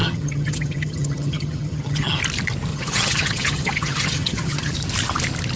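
Hands splashing and sloshing in shallow muddy water while grabbing fish out of a net, with scattered small splashes and trickling water.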